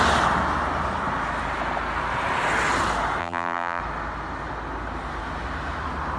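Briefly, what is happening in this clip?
Steady road and tyre noise from a car moving along a dual-carriageway ring road, heard from inside the car.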